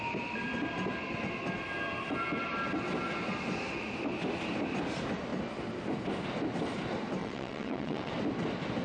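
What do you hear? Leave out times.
Electric commuter train pulling out of a station platform: its motor whine rises steadily in pitch as it picks up speed, over the steady noise of its wheels on the rails.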